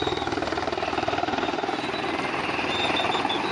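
Helicopter coming in to land close by, its rotor blades beating in a rapid, steady chop.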